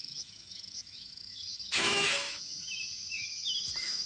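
A harmonica blown once, a short harsh chord about two seconds in, played the wrong way round. Under it, a steady high insect drone with scattered bird chirps.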